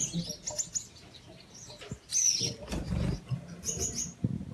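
Gouldian finches chirping in short, high-pitched notes, a few quick ones at a time, with one louder chirp about two seconds in. A soft flutter of wings sounds in the middle.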